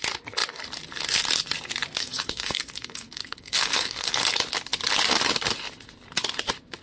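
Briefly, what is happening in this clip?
Foil wrapper of a 2009 Upper Deck Signature Stars trading-card pack being torn open and crumpled, in several bursts of crinkling with small sharp clicks.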